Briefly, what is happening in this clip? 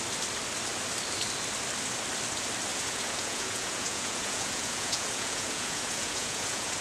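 Steady rain shower: an even hiss of falling rain with a few scattered sharper drop hits.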